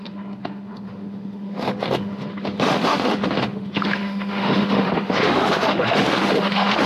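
A hooked kokanee salmon splashing at the water's surface beside the kayak as it is brought to the landing net; the splashing starts about one and a half seconds in and grows louder and more frequent.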